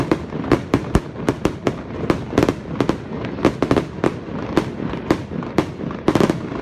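Aerial firework shells bursting in a rapid, uneven string of bangs, about two or three a second, with a rumble filling the gaps. A heavier cluster of bursts comes near the end.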